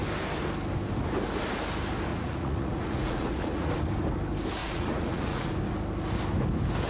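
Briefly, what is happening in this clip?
A riverboat's engine running at a steady hum, under wind buffeting the microphone and water rushing past the moving hull.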